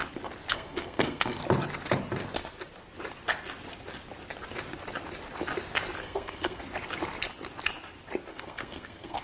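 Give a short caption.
Close-miked eating sounds: chewing and biting mixed with irregular sharp clicks and clinks of metal kitchen scissors and tongs cutting up braised dried pollack on a ceramic plate.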